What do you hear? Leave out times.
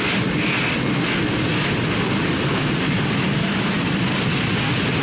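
Freight train of loaded open coal wagons rolling past at speed, a steady loud rumble of steel wheels on rails with rhythmic clatter over the rail joints.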